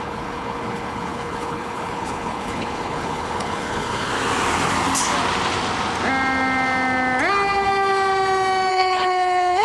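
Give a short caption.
A fire engine responding with its siren: a few short tones that step up in pitch.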